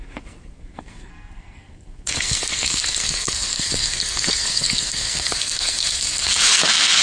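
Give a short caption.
Chicken breasts frying in a pan.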